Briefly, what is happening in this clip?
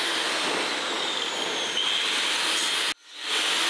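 Angle grinder with an abrasive disc grinding the steel of a forged knife blade, its motor whine wavering as the disc is pressed onto the blade.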